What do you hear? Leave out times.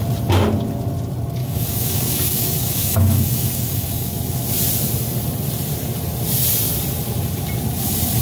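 Steady hiss and sizzle from racks of pork ribs on the open grate of a Weber SmokeFire EX6 pellet grill, with a few knocks as the racks are moved on the metal grate.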